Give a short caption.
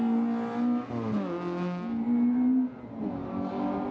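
Citroën Saxo rally car's engine revving hard through the gears on a timed course, its pitch climbing in repeated rises and falling sharply where it brakes and turns, several times over.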